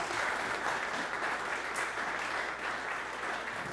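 Audience applauding, a steady crowd of many hands clapping.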